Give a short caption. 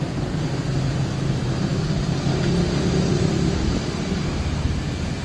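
Motorcycle engine running steadily at road speed, a low hum with wind and tyre noise over it.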